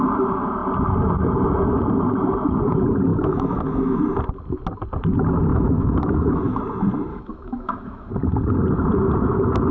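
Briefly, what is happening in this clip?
A scuba diver's regulator breathing, heard underwater.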